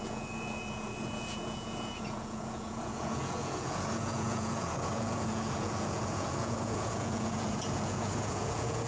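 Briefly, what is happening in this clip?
Volvo B9TL double-decker bus's diesel engine idling steadily.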